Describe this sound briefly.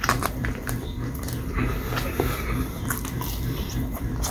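A person chewing and biting seasoned fries close to the microphone.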